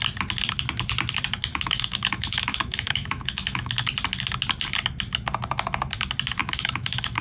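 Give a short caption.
Mechanical keyboard with vintage Cherry MX Black linear switches on an aluminium plate, with thick PBT keycaps, typed on quickly in a steady stream of key clacks.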